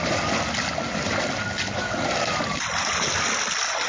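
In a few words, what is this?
water splashing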